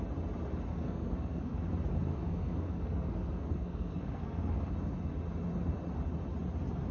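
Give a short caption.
Navy Seahawk helicopter hovering low overhead.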